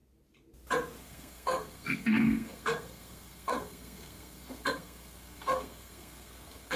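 A person chewing a mouthful of crusty garlic bread: a crunch with each chew, roughly once a second, the loudest about two and a half seconds in.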